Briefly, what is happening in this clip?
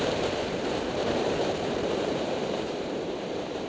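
Wind rushing over the microphone of a camera riding on a moving motorcycle.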